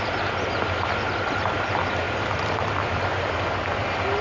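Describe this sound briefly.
Distant Boeing 747-400 freighter's jet engines at taxi power: a steady rumble with a faint high whine, broken by a few faint clicks.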